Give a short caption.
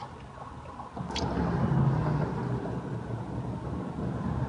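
A person chewing food close to the microphone, with a few sharp, wet mouth clicks.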